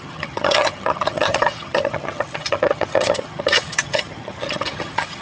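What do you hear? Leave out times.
Close-miked eating sounds: a person chewing and swallowing a mouthful of Quarter Pounder, with scattered wet mouth clicks and occasional rustles.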